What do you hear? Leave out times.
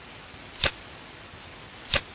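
Computer mouse button clicking.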